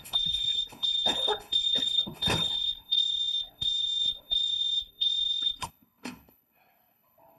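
Ceiling smoke detector sounding its shrill repeating beep, roughly one and a half beeps a second. It is cut off by a sharp knock just under six seconds in as a hand silences it.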